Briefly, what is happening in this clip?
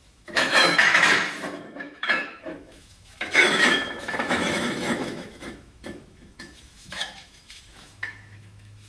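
Cut pieces of steel square tubing clinking and scraping against each other and a steel welding table.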